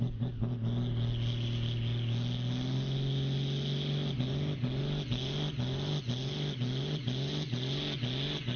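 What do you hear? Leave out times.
Ford TW-25 tractor's six-cylinder turbo diesel running flat out under full load while pulling a sled. A steady high whistle sits over the engine.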